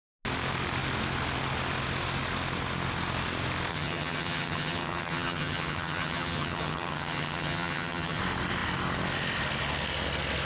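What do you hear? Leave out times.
Light single-engine propeller aircraft on a grass airfield.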